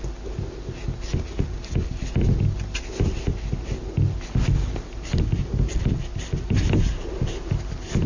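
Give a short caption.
Marker pen tapping and making short ticking strokes against a writing board at irregular intervals, with occasional soft low thuds.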